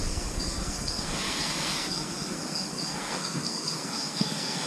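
Crickets chirping steadily in the background, a fast pulsing high trill, with a few faint soft noises of someone chewing a mouthful of food.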